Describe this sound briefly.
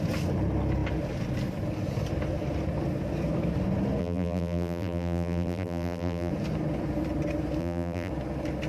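4x4 pickup engine revving up and down repeatedly as it labours through deep mud ruts, heard from inside a following vehicle's cab, with scattered knocks and rattles from the rough ride.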